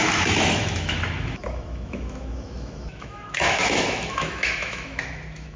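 A plastic motorcycle helmet knocking hard on a tiled floor, its clatter fading over a second or so. About three and a half seconds in comes a short cluster of knocks and taps.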